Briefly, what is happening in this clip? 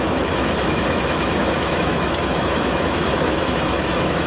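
Container freight wagons rolling past on the rails: a steady noise of steel wheels on track.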